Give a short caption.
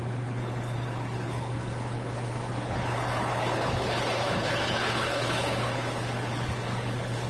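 Coffee-shop background noise: a steady low hum under a general room hiss.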